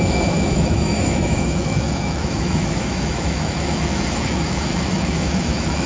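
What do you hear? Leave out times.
Steady jet aircraft noise.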